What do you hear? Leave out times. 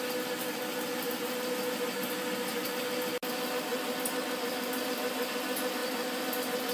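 Metal lathe running with the power feed engaged while the tool turns down a long metal tube.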